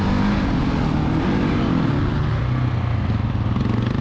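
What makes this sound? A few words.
motorcycle engine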